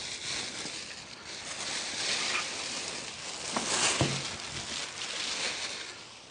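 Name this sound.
plastic wrap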